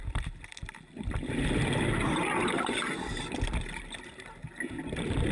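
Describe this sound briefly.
Scuba diver breathing through a regulator, heard underwater.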